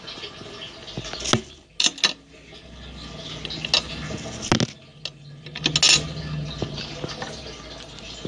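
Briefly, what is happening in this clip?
Scattered sharp clicks and light metallic knocks, about half a dozen, from hands working at a sewing machine's presser foot and the fabric beneath it.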